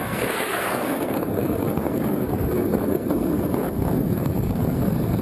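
Loud wind rushing and buffeting over the camera microphone during a tandem skydive freefall, a steady low rumbling roar of airflow.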